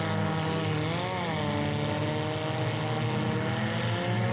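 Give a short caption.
Several modified front-wheel-drive race car engines running hard at once on a dirt track. Their overlapping pitches keep rising and falling as the cars accelerate and lift.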